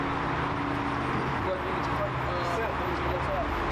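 Street traffic: a motor vehicle passing close by, a steady, loud noise of engine and tyres, with faint voices underneath.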